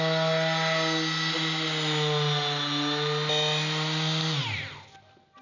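Electric power tool running at a steady high speed, then switched off about four seconds in and winding down with falling pitch.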